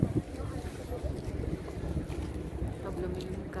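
Wind rumbling steadily on the microphone, with brief voices near the end.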